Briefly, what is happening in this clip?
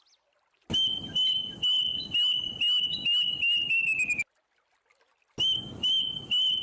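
Plaintive cuckoo calling.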